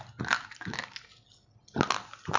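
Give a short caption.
A person chewing raw, uncooked rice grains close to the microphone.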